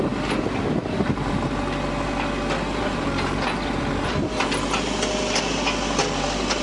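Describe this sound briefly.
JCB backhoe loader's diesel engine running steadily while its rear bucket digs into earth and stones, with scattered knocks and clanks of the bucket and rocks.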